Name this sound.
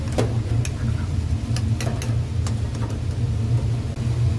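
ladle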